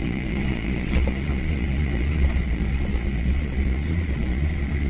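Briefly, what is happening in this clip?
Cabin noise inside a Boeing 737-800 rolling along the runway after touchdown: a steady heavy rumble from the wheels and the CFM56 engines.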